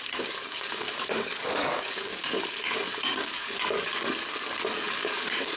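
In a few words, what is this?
frying vegetables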